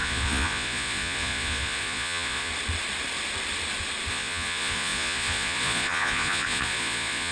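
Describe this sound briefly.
Waterfall pouring into a pool, a steady rush of water.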